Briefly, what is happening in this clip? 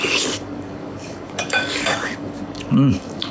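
A person eating soup from a spoon.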